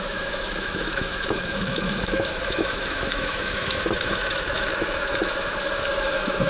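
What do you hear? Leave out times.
Underwater reef ambience picked up by a submerged camera: a steady crackling hiss full of scattered clicks.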